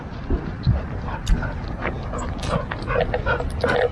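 A dog whimpering faintly with a toy in its mouth, over scattered low thumps of footsteps.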